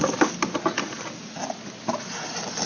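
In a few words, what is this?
packaging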